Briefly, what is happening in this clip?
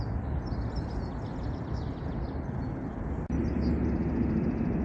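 Outdoor ambience: a steady low rumble.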